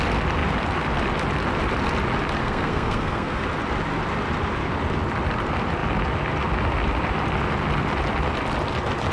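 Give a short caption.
Steady rain on a sheet-metal roof.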